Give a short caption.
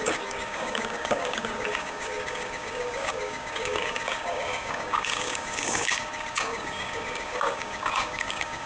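Hands handling a roll of sticky tape and pieces of paper on a wooden table: scattered light taps and clicks over a steady webcam hiss.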